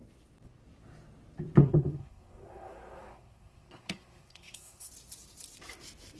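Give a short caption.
Bench work on a rusty pressed-steel toy truck: small clicks and taps of metal and plastic handling.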